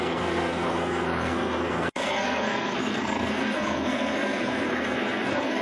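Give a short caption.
Light helicopter's rotor and turbine running loud and steady as it comes down to land.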